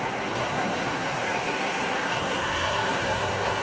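Spindle drive of a Milltronic HBM4 CNC horizontal boring mill (4.3-inch spindle) running under power after a shift of speed range, a steady multi-tone whine. From about one and a half seconds in, part of the whine rises in pitch as the spindle speeds up, then holds steady.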